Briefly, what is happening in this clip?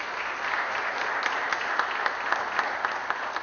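Audience applauding a speaker's introduction.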